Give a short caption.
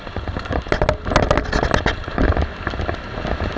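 Mountain bike descending a dirt trail: tyres rumbling over the ground and wind on the microphone.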